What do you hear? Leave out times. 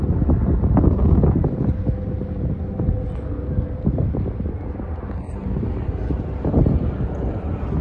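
Wind buffeting a phone microphone outdoors over a steady low rumble.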